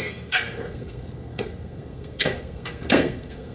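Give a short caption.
Wrench and socket clinking against a steel nut and bolt on a riding mower's steering link: several scattered light clicks.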